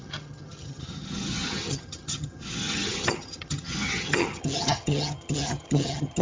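Vegetable peeler scraping down a raw carrot on a wooden cutting board, shaving it into strips: repeated rasping strokes that come quicker and sharper, with clicks, in the second half.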